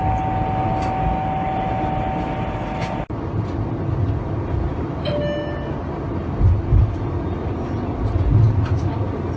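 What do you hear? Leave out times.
Cab sound of a Toronto streetcar.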